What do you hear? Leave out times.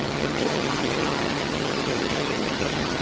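Lionel O-gauge steam locomotive and cars running on three-rail track, a steady rumble of wheels and motor with a faint low hum under it.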